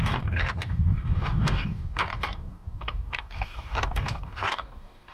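Plastic and metal parts of a Thule UpRide roof bike carrier clicking and knocking irregularly as its mounting hardware is handled and fitted into the carrier's feet, over a low rumble that fades about halfway through.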